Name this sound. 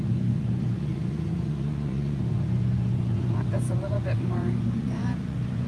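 lawn mower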